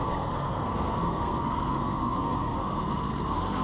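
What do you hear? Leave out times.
Motocross bike engine, heard from on board, revving up and falling back over and over as the rider works the throttle and gears around the track.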